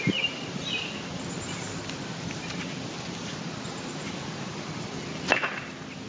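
A croquet mallet striking the ball once, a single sharp crack near the end.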